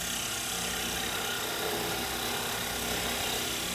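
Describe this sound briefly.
Wood lathe running while a hand-held turning tool cuts a sugar maple pen blank: a steady motor hum with a scraping, shaving noise.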